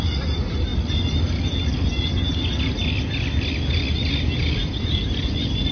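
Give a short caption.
Evening insects shrilling in a steady high-pitched drone over a low rumble.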